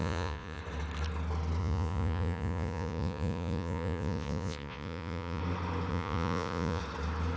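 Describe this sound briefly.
1956 Chevrolet's engine running steadily at low revs.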